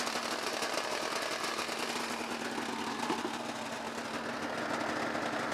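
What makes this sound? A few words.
snowmobile engine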